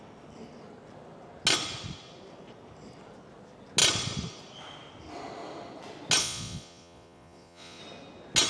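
Barbell loaded with bumper plates set down on the floor between deadlift reps: four sharp clacks with a brief metallic ring, about every two and a quarter seconds.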